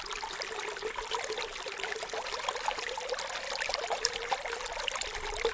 Mayres, France - Stream
We are searching an old abandoned mine. We didn't find it. From a completely collapsed area, a small stream gushes.